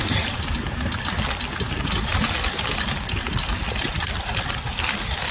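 Mountain bike riding along a paved path, heard from a handlebar-mounted phone: a steady low rumble of wind and tyres with scattered sharp ticks and rattles from the bike, one louder tick about three and a half seconds in.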